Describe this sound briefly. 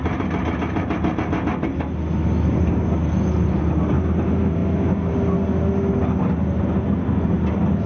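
Hydraulic rock breaker on a Tata Hitachi excavator's arm hammering its chisel into rock in a fast, steady pounding, over the excavator's diesel engine working under load.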